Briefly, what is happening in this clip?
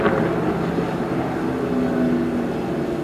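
Diesel locomotive engine drone, steady and slowly fading.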